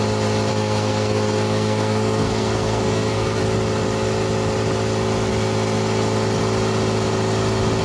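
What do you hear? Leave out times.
Small boat's motor running steadily at cruising speed, an even engine drone with water rushing past the hull.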